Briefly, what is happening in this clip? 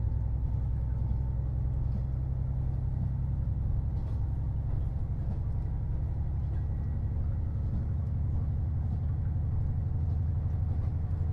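Onboard running sound of a KiHa 48 500-series diesel railcar: a steady low rumble from its diesel engine and running gear.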